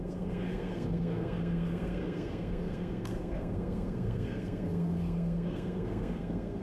inside the museum ground floor area.
vistors passing by speaking, steps, sounds of video documentations nearby.
soundmap d - social ambiences, art spaces and topographic field recordings